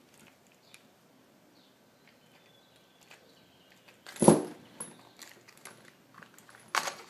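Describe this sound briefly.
Handling of a Master Lock Tuff Links keyed chain lock: scattered sharp clicks and knocks from the key and lock head.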